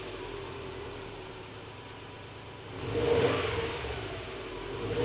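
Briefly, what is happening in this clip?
2011 Subaru WRX STI's turbocharged 2.5-litre flat-four engine, heard through its stock exhaust, starts up and runs at a steady fast idle.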